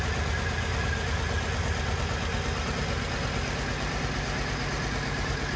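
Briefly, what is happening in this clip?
Triumph America motorcycle's air-cooled parallel-twin engine idling steadily, with no revving.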